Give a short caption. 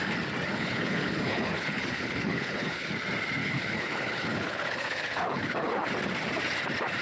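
Motorcycle running along a rough gravel road, its engine mixed with wind on the microphone.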